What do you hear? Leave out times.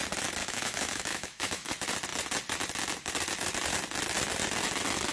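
Phantom Fireworks Spark Plug box fountain burning.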